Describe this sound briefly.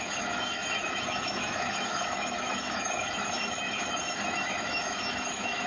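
Truck-mounted down-the-hole air-hammer borewell rig drilling, its compressed air blasting rock dust and wet cuttings up out of the bore, a loud steady machine noise with a constant high whine.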